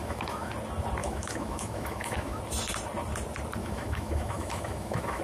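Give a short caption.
Light rain: scattered, irregular drips and taps over a faint steady hiss.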